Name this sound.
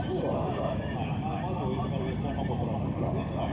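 car engine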